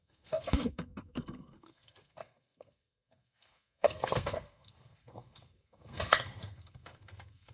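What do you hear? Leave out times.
Intermittent clunks, knocks and short scrapes as the Commodore's automatic transmission and wooden boards are shifted about on a concrete floor.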